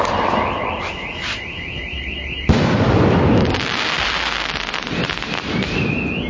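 A 3.5-inch aerial sky-shot shell (Sony Vinayaga 'Gem Park') launching with a sudden thump and a rushing hiss as it climbs, with a high warbling tone over it. About two and a half seconds in it bursts with a sharp bang, the shell having risen to full height, and then many small crackles follow as the stars fall and fade.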